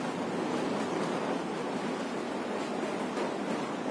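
Steady, even background hiss with no distinct sounds in it.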